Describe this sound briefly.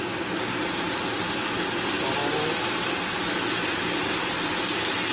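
Shredded roast chicken sizzling in a hot frying pan as thick lechon sauce is stirred in with a wooden spatula.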